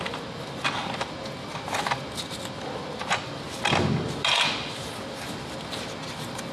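Scattered light clicks and knocks of gloved hands turning and tightening the plastic star knobs on a floor-scrubber squeegee assembly, with two louder knocks about four and four and a half seconds in.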